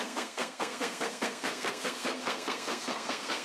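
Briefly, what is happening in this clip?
Steam locomotive working under steam.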